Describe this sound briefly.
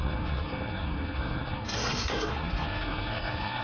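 Tank engine running with a steady low rumble.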